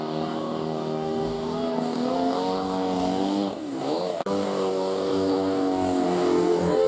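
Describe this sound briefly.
Gasoline engine and propeller of an aerobatic radio-control model airplane in flight, its pitch rising and falling again and again as the throttle is worked through stunts.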